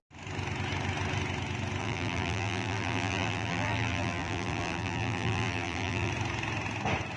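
Small petrol engine driving a drum-type rice threshing machine, running steadily under load, with the dense rattle and swish of rice stalks being beaten in the drum. The sound drops out for a split second a little under half a second in.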